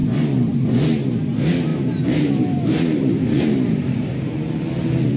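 Several grasstrack racing motorcycle engines revving, their pitches rising and falling and overlapping.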